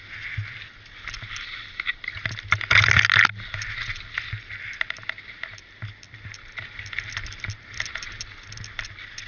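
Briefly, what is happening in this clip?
Skis sliding and scraping over snow in a continuous hiss, with several loud sharp knocks and clatters.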